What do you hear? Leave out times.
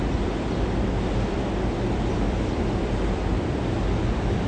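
Steady rushing noise over a low hum beside a railway line, as an electric high-speed train approaches in the distance. The level stays even, with no separate events.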